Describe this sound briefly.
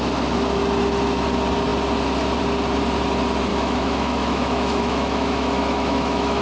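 Wheeled excavator's diesel engine running steadily.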